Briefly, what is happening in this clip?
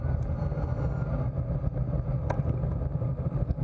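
Steady wind rush over the microphone of a camera on a road bike at racing speed, with rolling tyre and road noise underneath and a few light clicks.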